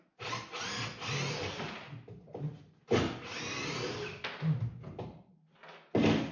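Power drill backing screws out of a wooden frame, running in three bursts of one to two seconds with a wavering motor whine.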